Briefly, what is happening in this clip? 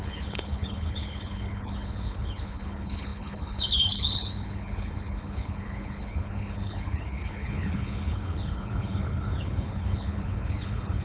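Outdoor background noise.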